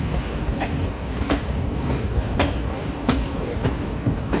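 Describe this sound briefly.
Coaches of an express train running on the rails, heard from aboard: a steady low rumble with the wheels clattering irregularly over rail joints.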